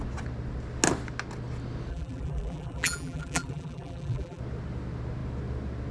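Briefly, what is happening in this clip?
A few sharp clicks and one short ringing metallic clink from small parts and tools being handled on a metal workbench, over a steady low hum.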